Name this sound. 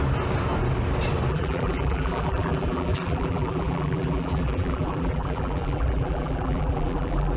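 freight train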